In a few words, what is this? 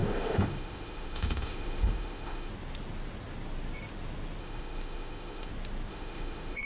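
camera shutter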